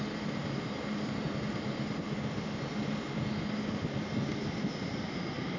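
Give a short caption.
Steady drone of shipboard machinery in the winch room: an even low hum with a few steady tones under a constant hiss.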